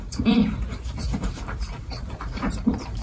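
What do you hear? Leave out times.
Angora goat vocalising: a few short low grunts.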